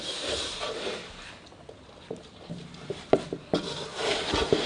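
Hands kneading a wet atta-and-semolina dough in a metal bowl: soft squelching and pressing, with a few short knocks and slaps in the second half.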